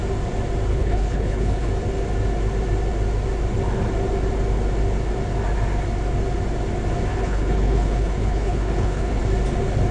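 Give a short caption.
Pesa 218Mc diesel railcar heard from inside the passenger cabin while moving: a steady low rumble of wheels on track, with the steady hum of the diesel drive underneath.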